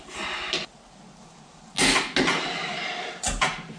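Socket wrench ratcheting on the ring gear bolts of a differential carrier, short runs of rapid clicking broken by sharp knocks of tools on the carrier. The loudest knock comes about two seconds in and another near the end.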